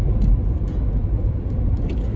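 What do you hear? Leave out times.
Car driving on a highway, heard from inside the cabin.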